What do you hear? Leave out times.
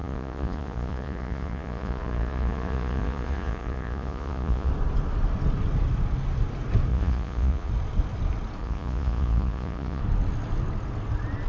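Steady low rumble of wind buffeting the microphone, mixed with road noise, while riding a bicycle.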